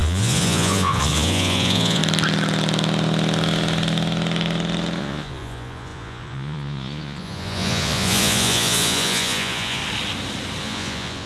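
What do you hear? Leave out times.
A run of sports cars driving past one after another, including a Lamborghini Gallardo and Corvette V8s, engines revving up and down as they pull away.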